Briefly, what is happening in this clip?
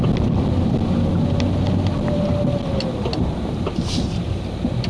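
GMC Sierra 2500 HD plow truck heard from inside the cab as it moves and turns.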